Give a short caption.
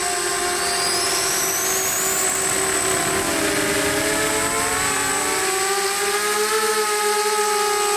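FPV quadcopter's motors and propellers whining with a steady pitched drone.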